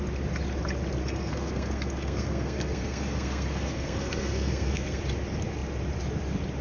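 Boxer dog lapping water from a plastic bag held open on the floor, a quick series of wet slurps and clicks, over a steady low rumble.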